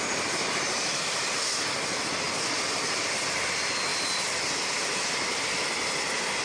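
JMSDF SH-60J helicopter running on the ground with its main rotor turning: a steady turbine and rotor noise with a thin high whine, fading out near the end.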